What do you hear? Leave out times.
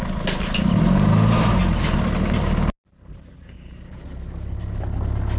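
Pickup truck engine running as it drives over a gravel track.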